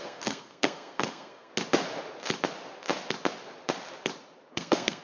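Maximum Showtime multi-shot firework cake firing a barrage of sharp bangs, about three a second at uneven spacing, each trailing off in a short hiss.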